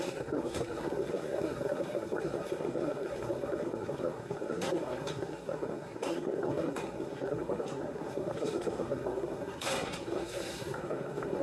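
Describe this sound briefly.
Dish-soap foam in a stainless steel sink fizzing and crackling as its bubbles pop and the suds settle, with a few sharp clicks.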